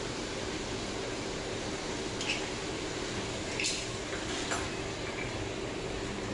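Metal spoon stirring through chicken and vegetables in a steel wok, with a few sharp clinks against the pan about two and a half to four and a half seconds in, over a steady background hiss.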